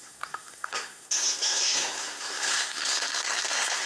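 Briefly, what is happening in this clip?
Handling clicks and knocks as a plastic slime jar is closed and put down.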